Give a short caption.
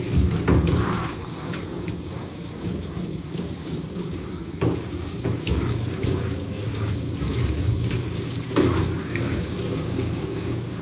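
Handheld shower sprayer running, rinsing shampoo lather off a boxer's coat in a grooming tub.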